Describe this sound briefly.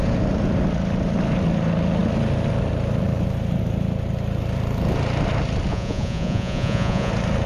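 Small boat's engine running steadily at an even pitch, with a constant low drone.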